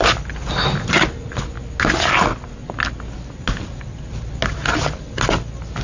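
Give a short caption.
Shredded green mango salad being tossed with a metal utensil in a plastic basin.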